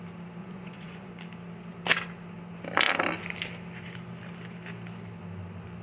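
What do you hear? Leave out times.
Thin white foam packing wrap crinkling and rustling as it is handled and unwrapped.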